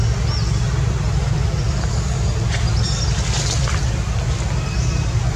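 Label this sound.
ambient noise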